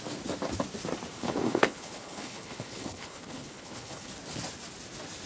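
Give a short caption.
Jacob sheep pulling at and chewing loose hay on a straw-covered floor.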